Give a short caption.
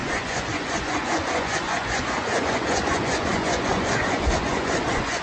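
Folding hand saw cutting through a log, steady back-and-forth rasping strokes of the blade in the wood.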